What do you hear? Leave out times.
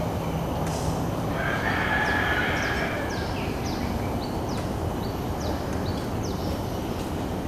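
Birds calling: many short, high chirps throughout.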